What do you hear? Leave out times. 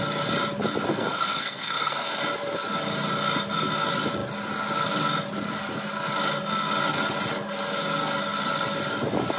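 Hand-held turning tool cutting a spinning wood blank on a wood lathe: a steady rasping scrape of shavings peeling off, over a steady hum from the lathe, broken by many brief dips as the tool eases off the wood.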